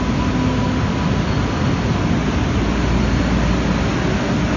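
MBTA Green Line light-rail train running at the station platform: a steady rumbling rush of noise with a faint electric hum that fades out about a second in.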